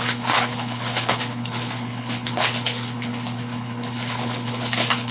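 Plastic-wrapped foam tray of ground beef being handled, its plastic film crinkling in irregular small clicks and crackles, over a steady low hum.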